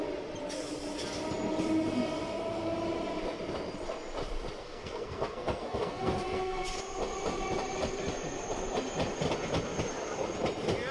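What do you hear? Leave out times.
Two electric suburban local trains (EMUs) running past each other on adjacent tracks.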